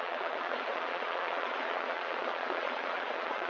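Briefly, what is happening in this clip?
A small rocky brook running and splashing down a little cascade of stones: a steady, even rush of water.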